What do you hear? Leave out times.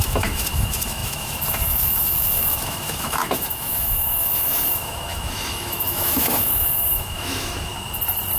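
Spin-on oil filter being worked loose by a gloved hand on an ATV engine.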